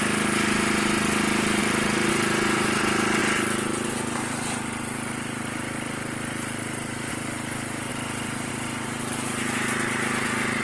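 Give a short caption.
Murray riding lawn tractor's engine and mower running steadily while bagging leaves.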